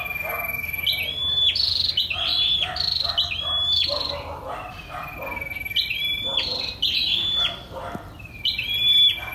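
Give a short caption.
Caged female red-headed flowerpecker calling vigorously: runs of quick, sharp, high chip notes repeated over and over, with a lower chattering trill beneath them and short pauses between the runs.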